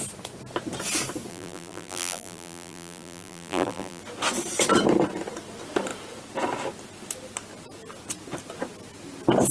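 Handling noise: light clicks, knocks and rubbing as a compressor air hose and a tyre-inflator gauge are moved about over a workbench. It is busiest about three and a half to five and a half seconds in and again in a short burst near the end.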